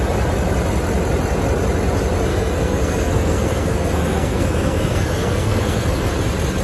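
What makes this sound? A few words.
diesel locomotive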